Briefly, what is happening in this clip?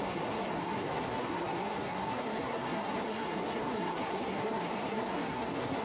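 Cessna 172's piston engine and propeller heard inside the cockpit on final approach, a loud steady drone with a constant pitch.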